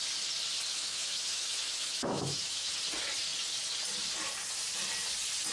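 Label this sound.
frying pan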